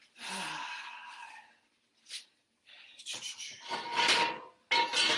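A sheet of paper rustling as it is handled close to the microphone, with a sharp, loud rustle or bump about four seconds in.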